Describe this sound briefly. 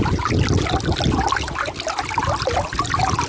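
Shallow stream flowing over rocks and pebbles: a steady trickling, babbling rush of water.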